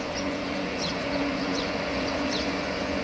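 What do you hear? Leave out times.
Locomotive running, a steady engine hum that grows gradually louder as it draws near. Birds chirp throughout.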